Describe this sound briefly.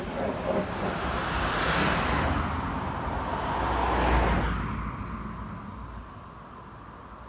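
Articulated lorry passing close by, its deep engine and tyre rumble building to a peak and fading away.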